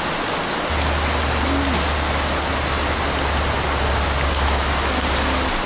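Snowmelt-swollen creek rushing over riffles, a steady hiss, with a low steady rumble from about a second in until near the end.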